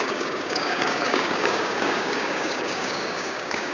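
Many people's running footsteps and shoe squeaks on an indoor tennis court: a dense clatter of many small steps, with a couple of brief high squeaks, slowly fading.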